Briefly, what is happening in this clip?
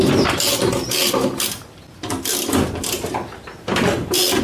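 Socket ratchet clicking in repeated bursts as the bolts holding a mower deck's spindle bearing housing are undone, with knocks and scraping of metal and caked debris on the steel deck between bursts.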